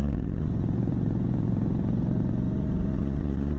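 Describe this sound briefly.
Triumph Scrambler 1200 XC's 1200 cc parallel-twin engine running as the bike rides through traffic, heard loud and close. The engine note holds mostly steady.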